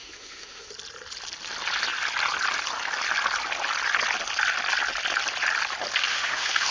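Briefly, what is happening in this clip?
Garden hose pouring water into a strawberry barrel, splashing onto the soil and leaves.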